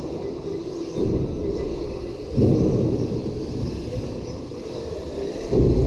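Radio-controlled cars running on an indoor carpet track, heard as a steady low rumble with sudden louder surges about a second and a half, two and a half and five and a half seconds in.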